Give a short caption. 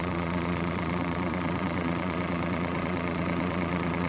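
Engine running steadily, a tractor-like idle.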